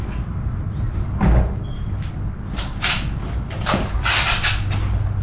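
A single heavy thump about a second in, followed by scattered light clicks and scrapes of hard plastic truck-grille parts and tools being handled.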